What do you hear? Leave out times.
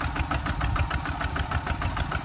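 Kubota ZT 155 DI single-cylinder diesel on a two-wheel walking tractor running steadily with a rapid, even chug while the tractor pulls a disc ridger through the soil.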